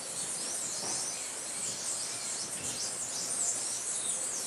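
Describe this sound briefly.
Many birds chirping and calling at once: a dense stream of short, high chirps over a steady background hiss.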